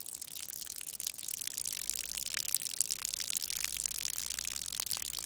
Soundscapes > Urban
Chorro de agua en poza
Water sound striking on a water surface.
field, Puchuncavi, water, recording, South, Chile, Valparaiso, America